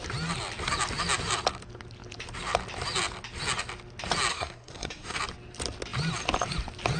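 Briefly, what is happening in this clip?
Cats licking a soft paste treat right beside the microphone: close, wet licking and smacking in quick repeated strokes.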